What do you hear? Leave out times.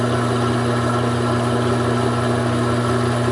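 Taig micro lathe running steadily with a strong, even motor hum while a parting blade is hand-fed into a 1-inch bar of 1018 steel, parting it off.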